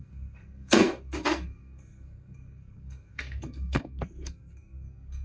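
Two sharp bangs about half a second apart, then a few lighter clicks, over a low steady hum.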